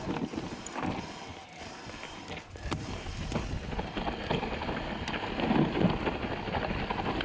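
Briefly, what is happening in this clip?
Mountain bike descending a steep, rocky, loose dirt trail: tyres rolling and skidding over dirt and rock, the bike's frame and chain rattling over the bumps, with wind buffeting the microphone at times.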